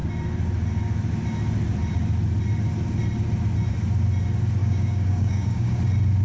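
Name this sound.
diesel locomotive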